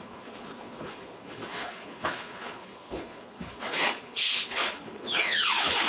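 Clicks, knocks and sliding or rustling handling sounds, like a drawer or cupboard being worked, with two dull thumps about three seconds in and a falling swish near the end.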